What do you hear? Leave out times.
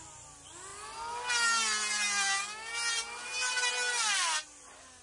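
Handheld electric power planer running as its blades cut across a wide wooden board. The motor's high whine dips in pitch under load with each pass.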